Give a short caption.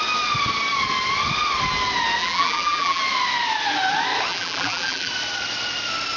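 Power tool running with a loud, steady high whine whose pitch wavers slowly up and down.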